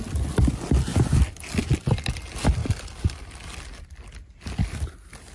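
Handling noise of a phone camera being moved and propped up: fabric rubbing against the microphone and a run of soft knocks and rustles that die down after about three and a half seconds, with a few faint knocks near the end.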